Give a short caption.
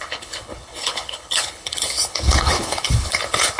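Paper rustling and crinkling as a sheet of paper is handled and folded, in irregular short crackles.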